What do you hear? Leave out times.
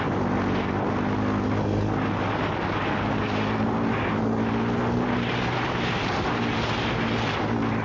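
2020 KTM 450 SX-F snowbike's single-cylinder four-stroke engine running steadily under way. Its pitch wavers slightly up and down, over a steady rushing hiss.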